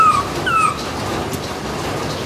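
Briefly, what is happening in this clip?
Baby macaque giving three short, falling squeaky calls in quick succession.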